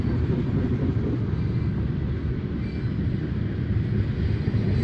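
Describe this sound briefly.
Tank cars of a mixed freight train rolling past, a steady heavy rumble of steel wheels on rail.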